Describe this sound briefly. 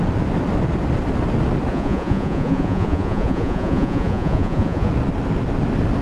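Yamaha YZF-R6 inline-four engine running steadily at freeway cruising speed, with heavy wind rush over the microphone.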